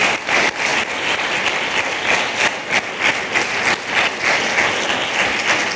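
Audience applauding, a steady dense patter of many hands clapping at the close of a stage performance.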